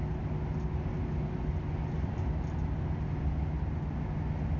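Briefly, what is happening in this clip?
Volvo FH 500 truck's 13-litre straight-six diesel running steadily under road noise: a low, even drone.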